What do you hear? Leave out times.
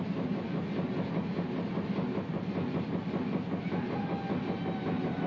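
Jazz drum kit played live in a fast, dense, even pattern of strokes that keeps going without a break.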